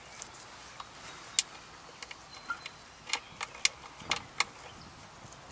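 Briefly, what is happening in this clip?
Scattered light clicks and taps of small bolts being handled and threaded by gloved hands into a Toyota automatic transmission's strainer (filter) mounting.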